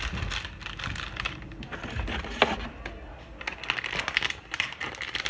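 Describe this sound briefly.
Quick, irregular light clicking and tapping.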